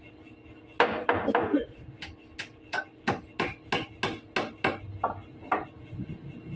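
Hammer knocking the joints of a hardwood table frame together: a quick cluster of blows, then steady single taps about three a second that stop about five and a half seconds in.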